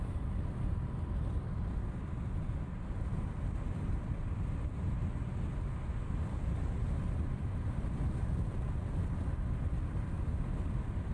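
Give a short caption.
Steady road noise of a car driving on a highway, heard from inside the car: an even, constant low rumble.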